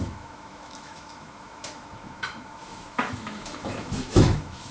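A person chewing a crispy-coated chicken strip: faint scattered crunches and mouth clicks, then one louder thump about four seconds in.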